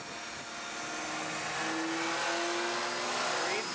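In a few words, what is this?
car engine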